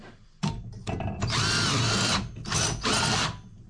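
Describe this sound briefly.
Cordless power driver with a socket running in several short bursts, its motor whine rising and falling, as it undoes the bolts on top of a refrigerator compressor. Between the bursts there is light clinking of metal parts.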